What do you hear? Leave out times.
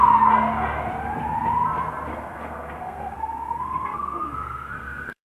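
A siren wailing.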